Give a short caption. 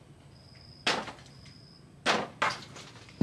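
Four sharp knocks.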